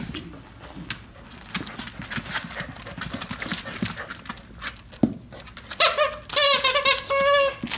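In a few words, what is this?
dog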